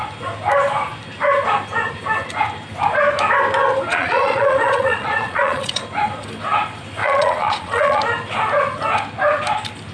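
A dog barking repeatedly in short bursts, some coming in quick runs.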